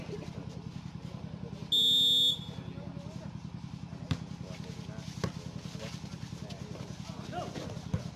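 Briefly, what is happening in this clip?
Outdoor volleyball match.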